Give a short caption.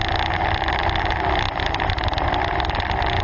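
Performance boat's engine running at steady low cruising speed, its pitch wavering slightly up and down.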